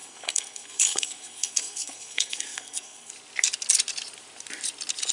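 Hard plastic parts of a Transformers Siege Springer action figure clicking and knocking against each other as the figure is handled and transformed: a scattering of sharp, separate clicks at an irregular pace.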